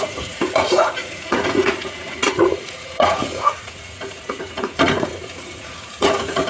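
Spatula scraping and scooping fried cauliflower, carrot and peas around a hot kadai, with repeated short scrapes over a steady sizzle of oil.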